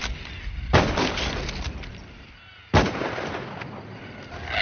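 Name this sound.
gunshot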